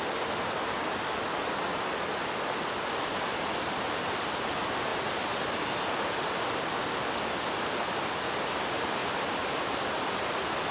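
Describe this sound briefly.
Steady rushing of a swollen, silt-laden Himalayan river in flood.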